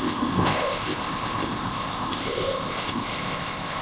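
A pot of chopped vegetables in broth simmering on the stove, giving a steady soft sizzling hiss, with a few faint clicks.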